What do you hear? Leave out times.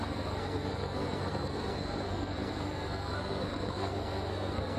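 Loud, steady cabin noise inside a helicopter with its rear ramp open: a deep drone of rotor and engines under rushing air, with a constant high whine. It starts suddenly at a cut and holds steady throughout.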